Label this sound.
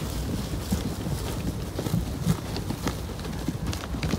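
sheep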